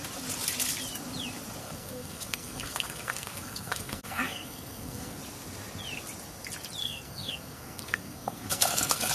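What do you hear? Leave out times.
Rice being washed by hand in a steel bowl of water: repeated wet swishing and splashing as the grains are stirred and squeezed, in short bursts, with a few faint high chirps.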